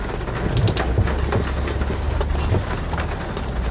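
A man chewing a big mouthful of burger close to the microphone: scattered wet mouth clicks and smacks. Under it runs a low steady rumble.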